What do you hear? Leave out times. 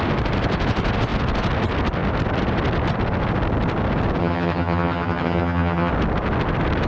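Wind rushing over the action camera's microphone on a moving Royal Enfield Himalayan, with the motorcycle's single-cylinder engine and its tyres on a gravel road running steadily underneath, dotted with frequent small ticks.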